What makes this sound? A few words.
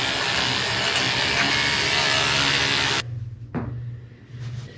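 water tap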